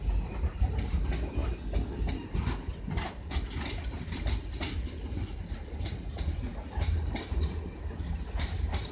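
Wagons of a loaded freight train rolling past close by: a continuous low rumble with many irregular clacks and knocks of steel wheels over the rail joints.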